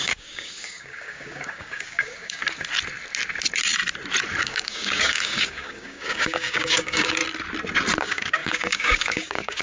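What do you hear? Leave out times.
Underwater sound of scuba diving: many sharp clicks, knocks and scrapes of the camera housing being handled against gear.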